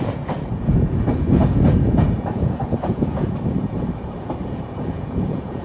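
Passenger train running at speed, its wheels clattering in an irregular stream of knocks over rail joints and points above a steady rumble of the coaches, heard from an open coach door.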